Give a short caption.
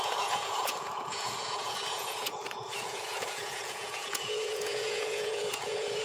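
Radio-controlled dump truck's electric drive motor and gears whining at a steady pitch, starting and stopping several times as it moves, with light crackles of dry straw and dirt under the wheels.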